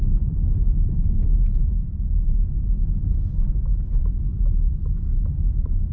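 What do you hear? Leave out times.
Steady, rough tyre and road rumble inside the cabin of a Citroen C5 Aircross as it rolls slowly over a cobbled road, with small knocks and rattles from the suspension and cabin.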